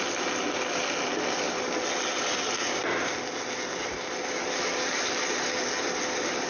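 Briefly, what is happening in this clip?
Vegetables stir-frying in a nonstick frying pan over high heat, a steady sizzle as a silicone spatula turns them.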